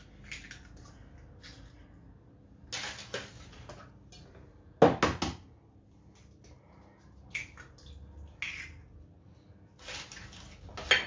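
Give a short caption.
Eggs being cracked into a stainless steel mixing bowl, one after another.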